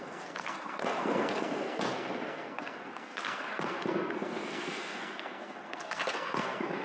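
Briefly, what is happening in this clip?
Hockey pucks shot one after another with a stick.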